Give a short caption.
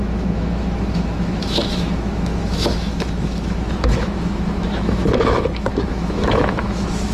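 Kitchen knife dicing a red onion on a plastic cutting board, with light taps of the blade.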